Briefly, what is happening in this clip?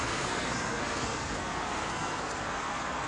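Steady urban road-traffic noise, a continuous rush from passing vehicles.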